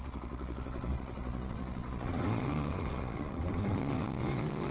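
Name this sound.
ATV engine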